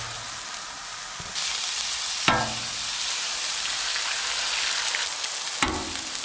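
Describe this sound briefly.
Potatoes frying in a pan with a steady sizzle, which steps louder and quieter several times. A few sharp knocks of a utensil against the pan are heard.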